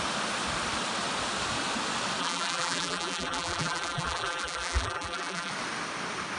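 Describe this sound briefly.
Water of Fortescue Falls cascading down stepped rock tiers, a steady rushing.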